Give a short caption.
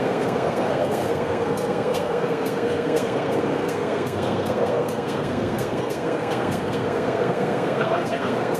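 Bombardier T1 subway car running at speed through a tunnel, heard from inside the car.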